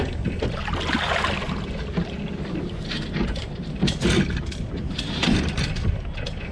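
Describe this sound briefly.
Sail cloth rustling and rigging hardware clicking and knocking as a Hobie Cat 16's mainsail is lowered on its halyard, with irregular sharp knocks.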